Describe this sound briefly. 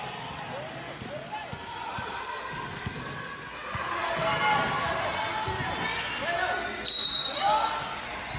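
A basketball game in a gymnasium: a ball bouncing on the court amid players' and spectators' voices, all echoing in the hall.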